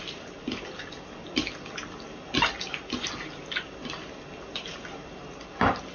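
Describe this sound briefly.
Bare hands mixing raw fish pieces, onion and chili in vinegar in a bowl: scattered soft wet squelches and clicks.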